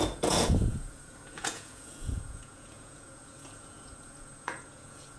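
A spoon stirring marinated beef strips in a nonstick frying pan: a loud scraping clatter in the first second, then a few light knocks of the spoon against the pan.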